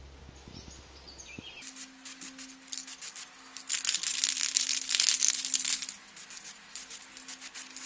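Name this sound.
spray can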